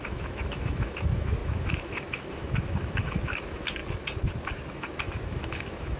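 A person chewing a mouthful of chicken biryani close to the microphone: wet mouth clicks and squelches, several a second at an irregular pace, over soft low thuds of chewing.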